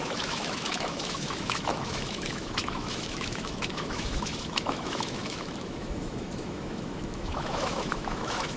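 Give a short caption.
Steady rush of a stream's running water, with irregular clicks and rustles over it.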